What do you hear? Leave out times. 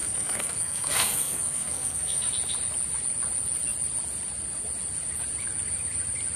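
Steady, high-pitched drone of insects, one unbroken tone with no let-up, over a faint background hiss.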